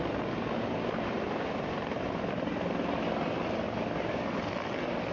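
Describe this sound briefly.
Bell UH-1H Huey helicopter flying past at low height, with steady loud rotor and turbine noise.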